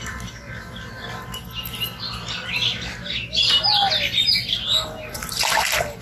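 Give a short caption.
Small birds chirping faintly and intermittently.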